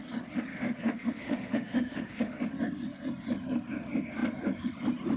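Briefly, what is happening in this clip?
Steam locomotive working at slow speed.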